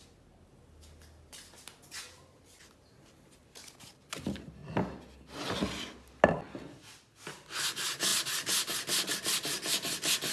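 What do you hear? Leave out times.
Hand sanding of a wooden strip with a folded sheet of sandpaper.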